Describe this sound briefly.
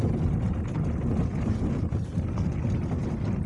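A moving car heard from inside the cabin: a steady, loud low rumble of road and wind noise.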